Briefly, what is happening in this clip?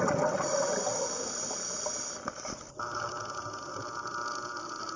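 Scuba diver breathing through a regulator underwater.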